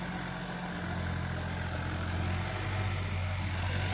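Preet 955 tractor's diesel engine running under load as it pulls a trailer over dirt mounds, a steady drone that grows louder from about a second in.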